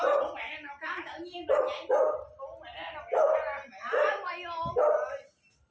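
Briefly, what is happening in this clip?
Raised voices shouting in a heated family argument, coming in short agitated outbursts with brief pauses between them.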